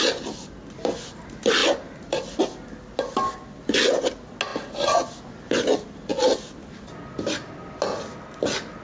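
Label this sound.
stirring spoon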